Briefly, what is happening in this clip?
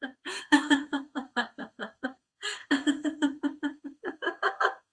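A woman laughing heartily on purpose, as a laughter-yoga exercise: long runs of rapid 'ha-ha-ha' pulses broken by short pauses and gasps for breath.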